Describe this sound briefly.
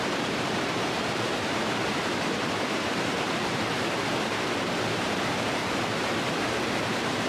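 Small waterfall cascading over rock ledges into shallow pools: a steady, unbroken rush of falling water.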